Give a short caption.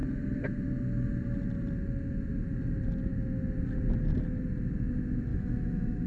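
Fire rescue truck running down the road, heard from inside the cab: a steady low engine and road rumble with a thin whine that slowly falls in pitch.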